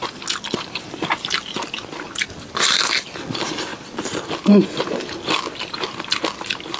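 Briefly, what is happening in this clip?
Close-up chewing and crunching of fried quail: crisp skin and bone cracking between the teeth in rapid, irregular crackles.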